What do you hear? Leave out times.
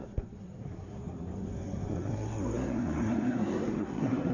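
Motocross bike engine under hard throttle.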